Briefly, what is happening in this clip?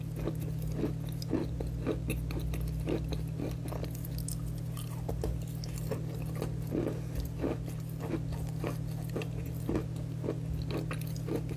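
Bar chalk being bitten and chewed close to the microphone: a run of dry, brittle crunches and crackles as the block breaks and is ground between the teeth. A steady low hum runs underneath.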